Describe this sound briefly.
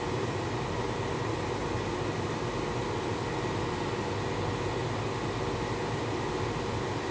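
Steady hum and hiss of a running fan or blower, with no separate knocks or clicks.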